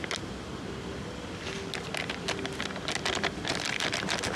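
Chili powder sprinkled and rubbed from the fingers over mashed potato and onion: a couple of light clicks, then from about two seconds in a quick run of small crackling taps that grows denser toward the end.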